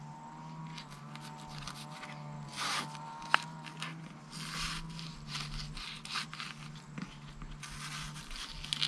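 Knife filleting a small redfin perch on a plastic cutting board: irregular scraping and tearing strokes as the blade works along the bones and through the tough skin. A steady low hum runs underneath, and there is one sharp click about three seconds in.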